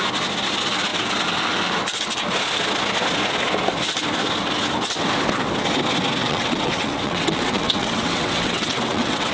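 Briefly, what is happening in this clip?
A detailing brush scrubbing a foam-covered engine bay: fast, steady scratchy rubbing of bristles over wet plastic and metal surfaces coated in all-purpose cleaner.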